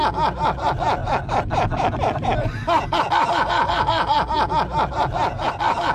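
A man laughing hard inside a car: a long fit of rapid, repeated "ha" pulses, breaking off briefly about three seconds in and then picking up again.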